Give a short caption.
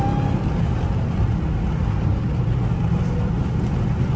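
Supercharged 6.2-litre HEMI V8 of a Dodge Challenger Hellcat Redeye under full acceleration.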